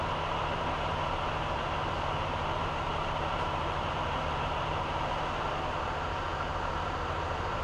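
A heavy vehicle's engine idling steadily: an even low hum with a faint steady whine above it.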